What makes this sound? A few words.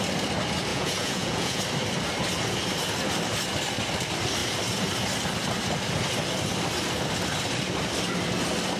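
freight train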